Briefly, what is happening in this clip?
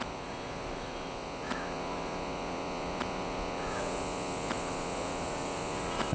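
Steady electrical mains hum under faint, scattered clicks of steel gears and shafts being handled in an aluminium motorcycle crankcase.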